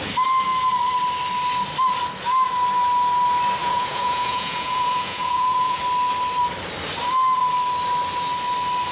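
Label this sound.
steam whistle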